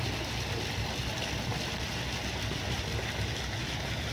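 Steady rushing of moving swimming-pool water, with a low rumble underneath.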